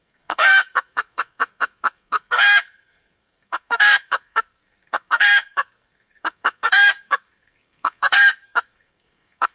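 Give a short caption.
Junglefowl hen calling.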